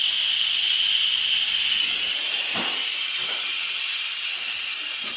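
Electric pressure cooker venting steam through its pressure-release valve: a steady hiss that fades slowly, with a few light knocks about halfway through.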